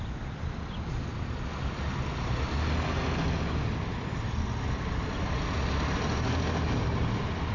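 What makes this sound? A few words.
traffic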